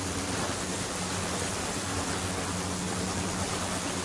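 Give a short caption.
Ultrasonic water tank running with its liquid circulating: a steady rush of moving water with a low hum and a high, steady whine over it.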